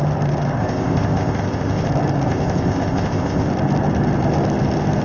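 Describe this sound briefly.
A 2017 Camaro SS 1LE's 6.2-litre V8 pulling steadily at about 4,000 rpm, heard from inside the cabin over a constant hiss of tyres on wet track.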